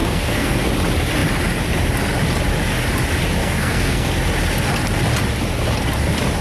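Off-road vehicle's engine running steadily while water rushes and splashes around the wheels as it drives along a shallow creek bed, heard from inside the cab.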